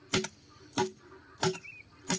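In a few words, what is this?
machete chopping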